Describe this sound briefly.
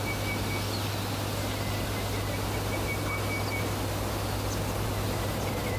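Small birds chirping in short, rapid trills and twitters, repeated throughout, over a steady wind noise with a constant low rumble.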